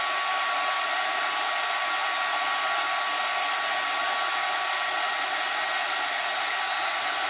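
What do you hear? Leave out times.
Hand-held hair dryer blowing steadily on one setting, a rush of air with a thin constant whine, drying wet paint on a canvas.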